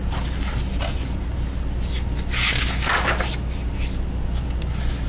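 Paper rustling as a picture book is opened and its cover and pages are turned back, loudest for about a second around two and a half seconds in, over a low steady hum.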